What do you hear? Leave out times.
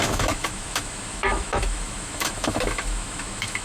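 Wooden chopsticks stirring noodles in a stainless steel cup of water, with repeated small clinks and scrapes against the metal, some in quick clusters.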